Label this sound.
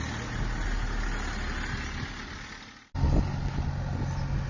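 backhoe loader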